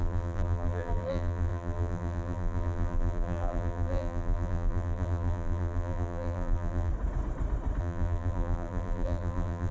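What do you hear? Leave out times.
Bajaj Pulsar 220F's single-cylinder engine idling steadily.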